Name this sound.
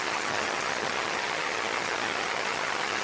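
audience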